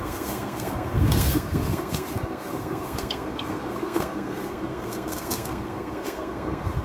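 Cardboard packaging rustling and scraping as a large mirror is handled and lifted out of it. There are dull bumps near the start and about one and a half seconds in, over a steady low hum.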